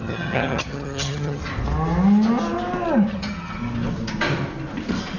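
Several cattle mooing in a crowded pen, the calls overlapping, one long moo rising and then falling in pitch about two to three seconds in. A few sharp knocks sound among the calls.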